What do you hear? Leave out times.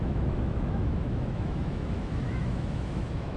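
Steady roar of Niagara's Bridal Veil and American Falls heard close up from the base, a constant rushing of falling water.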